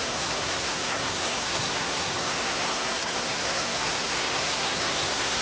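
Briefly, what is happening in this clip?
Steady rain falling on a river's surface.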